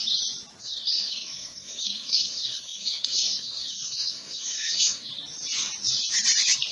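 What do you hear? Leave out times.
Hands squeezing and rubbing crumbly pie dough in a bowl: a faint, irregular scrunching rustle.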